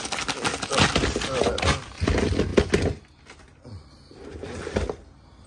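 A plastic bag crinkling and crackling loudly for about three seconds as a frozen block of boiled peanuts is shaken out of it into a pot. Then quieter rustling and a single knock about five seconds in as the frozen block settles among frozen meat chunks.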